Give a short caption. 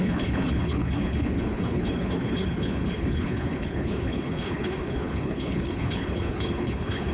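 Freight train of covered hopper cars rolling past at speed: steady wheel-on-rail noise with fine continuous clicking from the wheels.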